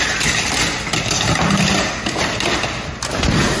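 Sliding glass patio door being handled and rolled open along its track, a rumble with clicks and rattles, and a loud thud about three and a half seconds in.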